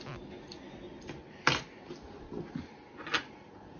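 Light clinks of a dinner plate and cutlery being handled: a few soft ones early on, then two sharper clinks, one about halfway through and one near the end.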